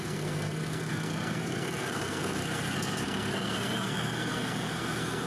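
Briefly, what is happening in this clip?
Off-road 4x4 engine running at low speed in low gear, rising and falling gently in pitch several times as the vehicle crawls through mud.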